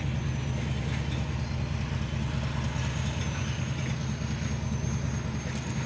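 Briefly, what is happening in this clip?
Covered freight wagons rolling slowly along the rails, their wheels making a steady low rumble. A brief sweep falling in pitch.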